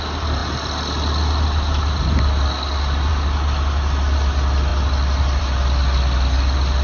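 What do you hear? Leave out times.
Tractor's diesel engine running steadily at a distance as it works the field with a plough: a continuous low drone.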